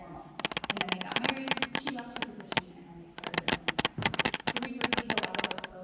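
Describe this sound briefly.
Footsteps of several people on an old hardwood floor.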